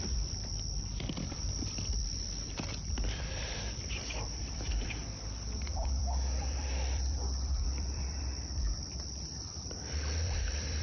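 Steady high chirring of night insects, with low rumbling handling noise on the phone's microphone and a few sharp clicks.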